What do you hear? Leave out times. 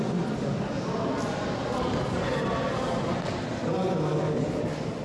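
Indistinct voices echoing in a large sports hall.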